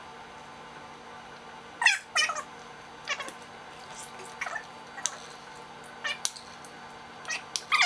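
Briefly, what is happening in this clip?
Short, high-pitched squeaky calls, most falling in pitch.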